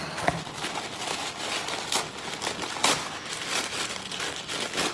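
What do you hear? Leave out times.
Tissue paper crinkling and rustling in irregular crackles as it is unfolded and pulled out of a box.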